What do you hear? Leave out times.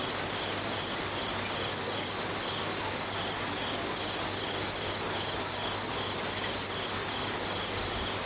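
Insects trilling steadily, a fast pulsing chirr repeated without pause, over light hiss and a low steady hum.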